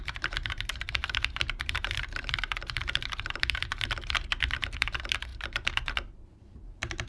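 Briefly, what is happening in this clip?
Fast typing on an Antipode Studio FLX Virgo split ergonomic mechanical keyboard with Krytox-lubed Cherry MX Purple tactile switches, a gasket-mounted polycarbonate plate and GMK keycaps: a dense run of overlapping keystroke clacks.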